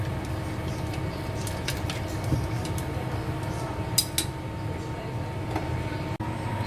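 Wooden chopsticks whisking beaten egg in a stainless steel bowl, with a few sharp clinks of the sticks against the bowl, loudest as a pair about three and a half seconds in. A steady low hum runs underneath.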